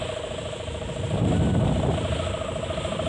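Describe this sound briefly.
Sendaren bow hummer on a large flying kite droning a steady tone with a fast pulsing throb, the sound likened to a Dompeng diesel engine.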